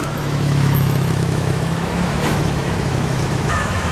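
A motor vehicle's engine running, a low steady hum that comes up about half a second in and eases off after about two seconds, over constant street background noise.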